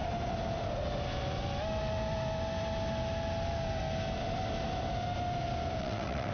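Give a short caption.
FPV quadcopter's four EMAX 2207 1700KV brushless motors on 6S with Gemfan Hurricane propellers whining in flight, the pitch stepping up and down several times with the throttle, over a steady rushing noise.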